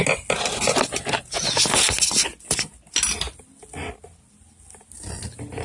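Handling noise: scattered sharp clicks and rustling over the first three seconds or so, from hands and the moving phone against the homemade wooden turning rig.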